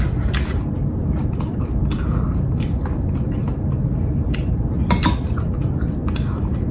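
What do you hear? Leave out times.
A person chewing and eating soup.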